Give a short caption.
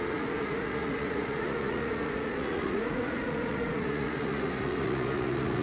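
Syma X5C-1 quadcopter's four small electric motors and propellers buzzing loudly, heard close up through its own onboard camera. The pitch wavers, dipping and rising again and again as the throttle changes in flight.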